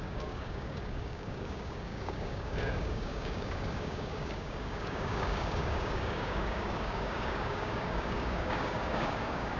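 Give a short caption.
Busy city road traffic heard from a bicycle in the traffic stream: cars and buses running close by, with a steady heavy low rumble.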